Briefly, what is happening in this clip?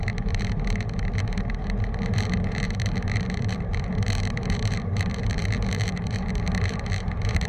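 Steady, loud wind rush on the microphone of a camera riding on a road bicycle at race speed in a pack, heaviest at the bottom.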